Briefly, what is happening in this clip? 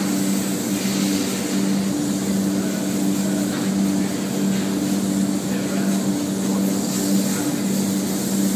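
Spray foam insulation gun hissing steadily as it sprays foam, over a steady low hum.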